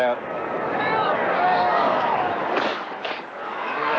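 Stadium crowd chatter, then the starter's pistol firing to start a sprint race: a sharp crack about three seconds in, with another about half a second later.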